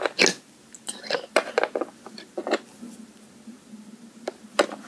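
Small plastic toy pet figurines being picked up and set down on a wooden floor by hand: scattered light clicks and taps at irregular intervals, the loudest about half a second in.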